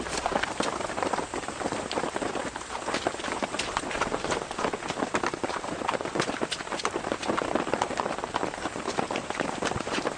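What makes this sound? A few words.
rain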